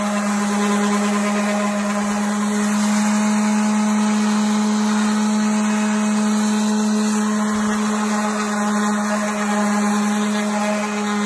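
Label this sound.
sander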